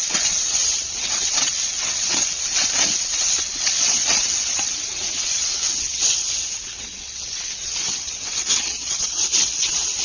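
Hand sickles cutting through bunches of dry, ripe wheat stalks: a crisp rustling crunch with each stroke, coming irregularly about once a second, the sharpest about six seconds in, over a steady high hiss.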